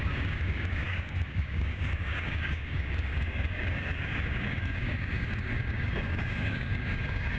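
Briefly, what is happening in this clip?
Double-stack container cars of a freight train rolling past close by: a loud, steady rumble of steel wheels on the rails with occasional clicks over rail joints.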